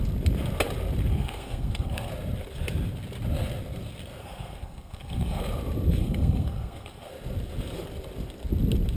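Mountain bike riding fast down a dirt singletrack: tyres rumbling over the trail and wind buffeting the helmet-mounted microphone, with a few rattling clicks from the bike near the start. The noise eases off in the middle and builds again near the end.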